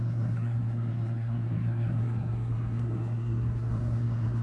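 Motorboat engine running steadily at speed: a constant low drone that holds the same pitch throughout.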